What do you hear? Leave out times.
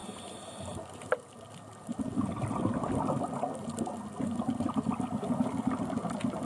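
Scuba regulator breathing heard underwater.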